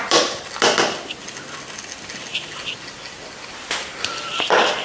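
A flour shaker being shaken over the counter gives sharp little clicks, two in the first second. Then there is quiet room tone, with two more clicks about four seconds in.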